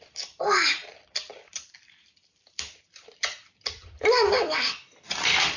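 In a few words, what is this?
wrapper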